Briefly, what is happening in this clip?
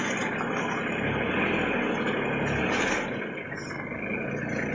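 Kubota L3200 tractor's three-cylinder diesel engine running close by.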